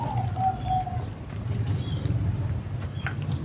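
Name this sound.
dove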